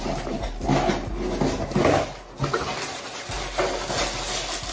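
Cardboard gift box being opened and crumpled brown packing paper rustling as it is pulled out, with a sharp crackle about two seconds in.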